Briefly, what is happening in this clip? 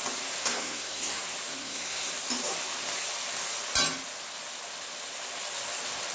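Small onions and tomatoes sizzling in oil in a pan as they are sautéed and stirred.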